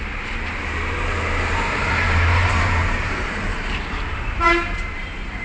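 A passing motor vehicle: a steady rumble that swells to its loudest about halfway through and then fades, with a short horn toot near the end.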